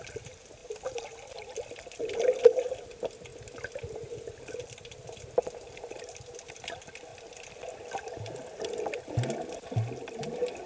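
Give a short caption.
Sea water heard underwater by a submerged camera: muffled, irregular sloshing and surging with a faint steady hum.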